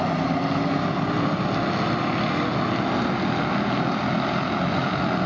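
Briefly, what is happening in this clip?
A field of stock-car engines running together as the pack circles the oval, a steady mixed drone of several engines.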